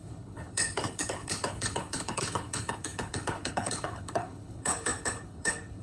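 Metal teaspoon clinking against the inside of a ceramic mug while stirring coffee: a quick run of light clinks at about five a second, a short pause, then a few more spaced clinks.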